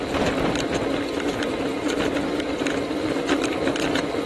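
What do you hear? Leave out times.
Steady rushing of wind on the microphone and tyre noise from road bicycles riding fast in a tight group.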